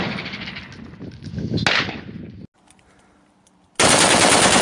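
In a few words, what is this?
machine gun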